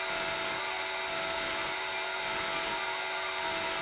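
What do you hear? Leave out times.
Milling machine cutting a metal block with an end mill: the spindle and cutter run steadily, with a hiss and a few held tones.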